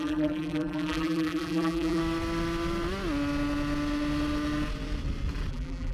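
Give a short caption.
Modified Yamaha RX-King's two-stroke single-cylinder engine accelerating hard through the gears.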